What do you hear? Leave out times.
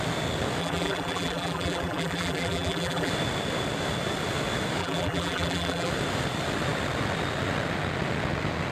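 Insel Air MD-80's two rear-mounted Pratt & Whitney JT8D turbofans running at high power for takeoff, a loud steady jet roar with a faint high whine as the jet moves off down the runway.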